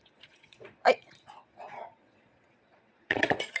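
Green jelly sliding and plopping wetly out of a plastic tub into a bowl of creamy salad mix, with scattered soft clicks, then a quick run of clattering near the end.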